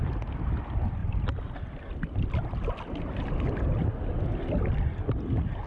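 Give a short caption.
Shallow surf water sloshing and splashing against a camera held at the waterline, with wind buffeting the microphone.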